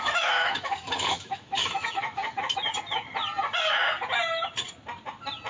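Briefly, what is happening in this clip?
Chickens clucking and roosters crowing, one call after another with barely a pause.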